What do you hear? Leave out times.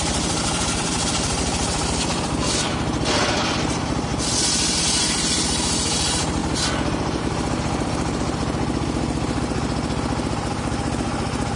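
Homemade circular sawbench ripping rain tree (trembesi) logs, its motor running loud and steady.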